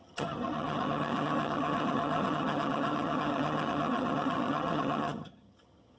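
Race car engine being cranked over by its starter motor for about five seconds without catching. It starts abruptly about half a second in and winds down near the end. The cranking sounds like it is spinning fast enough, so the no-start is not down to a slow starter.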